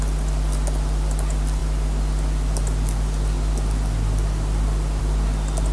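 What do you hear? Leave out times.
Computer keyboard typing: scattered faint key clicks over a steady low hum.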